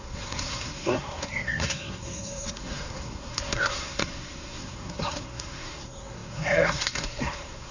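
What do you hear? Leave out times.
Leafy brush and branches of a fallen pawpaw tree rustling, cracking and snapping irregularly as they are pulled and broken out of dense undergrowth, with a few short grunts of effort.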